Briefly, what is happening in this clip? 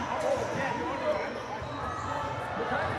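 A basketball bouncing on a hardwood gym floor during a game, with a steady mix of players' and spectators' voices in the large, echoing hall.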